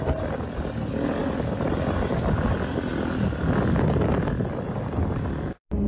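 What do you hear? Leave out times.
Motorcycle engine sound during wheelie stunts.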